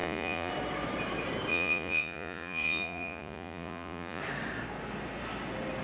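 683/681 series limited express electric train rolling slowly to a stop, with a steady rumble and a few high-pitched brake squeals about two to three seconds in.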